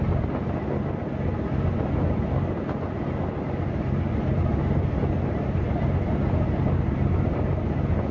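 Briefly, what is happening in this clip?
Steady low engine drone of a gut ship, a crane-equipped sand and gravel carrier, under way at slow speed.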